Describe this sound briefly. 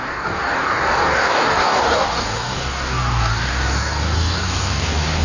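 Volvo XC60 emergency doctor's car passing close by.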